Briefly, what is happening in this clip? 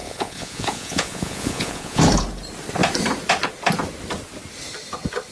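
Metal clicks and clacks of a turret reloading press and its priming arm as a primer is seated in an 11 mm Mauser brass case.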